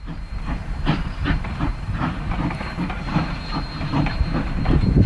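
Distant narrow-gauge steam freight train on the move, its locomotive a 2-8-0, with a regular beat about two to three times a second over a low rumble, growing louder.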